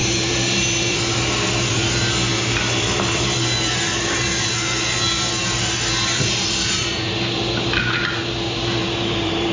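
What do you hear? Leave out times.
Table saw ripping hard jatoba flooring into strips, its motor running steadily under the cutting noise of the blade in the wood.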